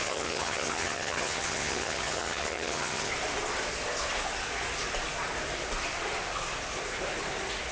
Volmerange-les-Mines, France - Walking in the mine
Walking in the old mine, into the mud, the water and the old stones.